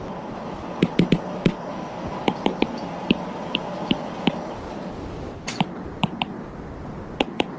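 Pen stylus tapping on a tablet screen while handwriting: a run of sharp, irregular clicks in small clusters of two or three, about eighteen in all, over a faint steady background hiss.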